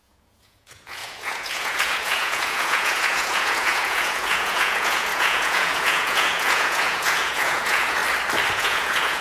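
Audience applauding. It starts suddenly about a second in, out of near silence, then holds steady and loud.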